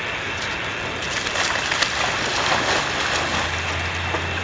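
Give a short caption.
Water splashing as a field-bred English cocker spaniel plunges into a pond and swims out on a retrieve.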